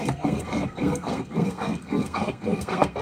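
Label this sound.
grinding stone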